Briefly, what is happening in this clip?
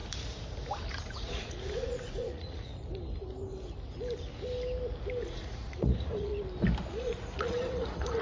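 Kayak paddled slowly through calm water: paddle drips, trickles and small splashes, with light knocks.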